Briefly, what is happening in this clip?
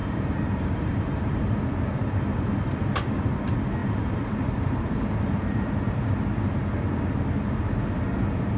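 Steady cabin noise inside an Airbus A350-900 on approach, heard from a window seat beside the wing and its Rolls-Royce Trent XWB engine: an even, low rumble of airflow and engine running.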